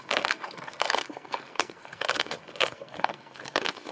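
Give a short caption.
Saint Bernard eating raw meat and bone from a steel bowl: irregular wet chewing, smacking and crunching, in busy stretches with short pauses.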